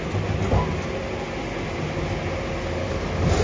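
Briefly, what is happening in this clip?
A steady machine hum runs throughout.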